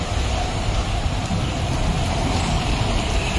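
A motor scooter and a motorcycle passing on the road, their engines running under a steady low rumble.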